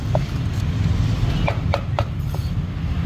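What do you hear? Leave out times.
Steel cleaver chopping grilled pork on a thick round wooden chopping board: about seven sharp knocks, each with a short metallic ring, coming in small irregular groups.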